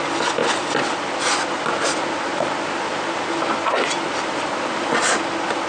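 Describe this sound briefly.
Knife blade cutting through soft bread dough and tapping the floured countertop.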